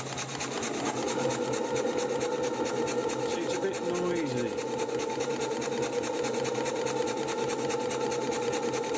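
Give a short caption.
Model horizontal live-steam engine running fast under steam, its exhaust chuffing in a quick, even rhythm with the knock of worn, sloppy main bearings.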